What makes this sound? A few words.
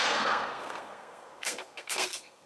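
rifle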